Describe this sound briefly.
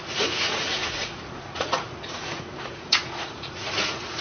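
Chewing of a Vietnamese fresh spring roll with the mouth closed: scattered soft mouth clicks and smacks.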